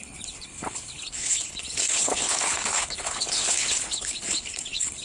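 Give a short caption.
A hen clucking and chicks calling as they arrive to feed.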